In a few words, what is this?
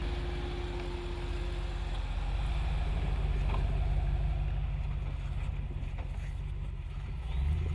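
pickup truck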